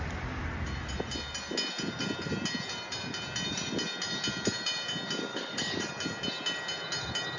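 A grade-crossing bell ringing with rapid, evenly repeated strikes while a train approaches from far off, with wind gusting on the microphone.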